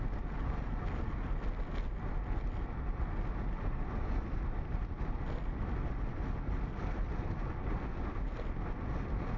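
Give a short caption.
Wind and road noise on a camera carried on a racing bicycle moving at speed on asphalt: a steady, loud rush with a fine rattle and no change throughout.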